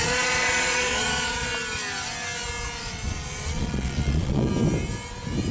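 Hobbyzone Delta Ray RC plane's electric motor and propeller spooling up to full throttle for takeoff: a whine that rises sharply at first, then holds and gradually fades as the plane climbs away. Wind buffets the microphone in the second half.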